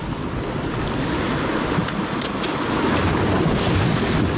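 Steady rushing of wind and surf, with wind buffeting the microphone.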